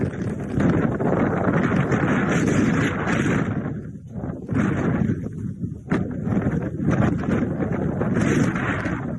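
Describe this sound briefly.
Hurricane wind gusting hard across a phone's microphone.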